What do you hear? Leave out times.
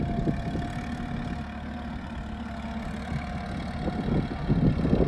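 1939 Fordson tractor's four-cylinder engine running steadily under load as it pulls a trailed plough through stubble.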